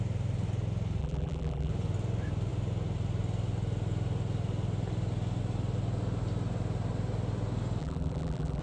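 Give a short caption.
Machinery engines running steadily with a low, even drone.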